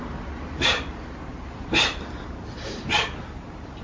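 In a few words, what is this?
breathing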